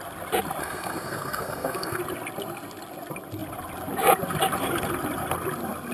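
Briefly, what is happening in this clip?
Muffled underwater noise heard through a camera's waterproof housing: a scuba diver's regulator breathing.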